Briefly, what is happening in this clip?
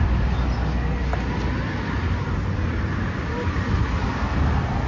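Strong wind buffeting a phone microphone, a loud unsteady low rumble, over a hiss of wind through tall grasses and trees.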